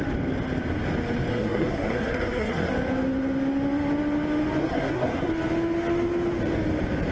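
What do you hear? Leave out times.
A Legend race car's engine heard from the onboard camera at racing speed around an oval.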